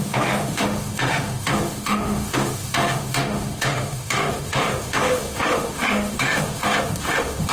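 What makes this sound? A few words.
spatula on griddle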